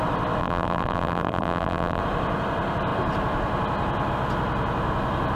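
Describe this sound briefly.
Semi truck's diesel engine running, heard from inside the cab as the truck moves slowly: a steady low drone with faint whining tones that fade in and out.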